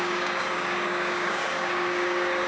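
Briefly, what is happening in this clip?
Steady hum of running flight-line machinery, such as a refuelling truck's engine and pump, with a few light metallic clanks as a heavy fuel hose is handled and coupled to a fighter jet's refuelling port.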